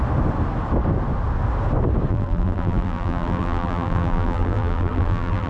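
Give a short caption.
Steady rumble of riding in an open tuk-tuk through city streets: the vehicle's running noise and road noise mixed with rushing air, with no clear breaks.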